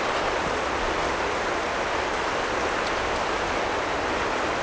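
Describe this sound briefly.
A river running over stones.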